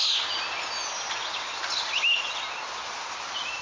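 Outdoor ambience: a steady background hiss with a few short bird chirps, the clearest about two seconds in.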